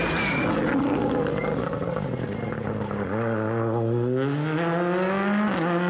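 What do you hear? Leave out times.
Ford Fiesta rally car accelerating hard past at full throttle, its engine climbing in pitch through the gears.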